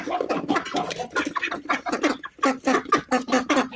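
Domestic ducks quacking, a rapid run of calls several a second with a short pause about halfway.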